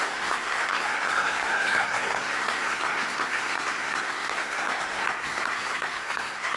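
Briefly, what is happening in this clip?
Audience applauding in a standing ovation.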